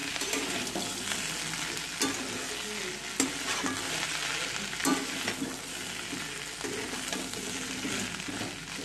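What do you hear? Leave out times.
Fried cauliflower florets tossed with onions and capsicum in a hot metal pan: a steel spatula scrapes and clicks against the pan over a steady sizzle.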